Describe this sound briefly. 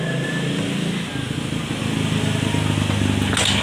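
A low, steady engine-like hum that grows slightly louder.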